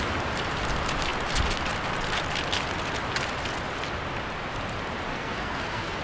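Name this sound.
noise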